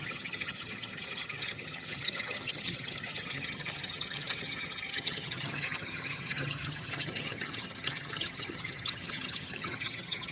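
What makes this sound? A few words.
pouring water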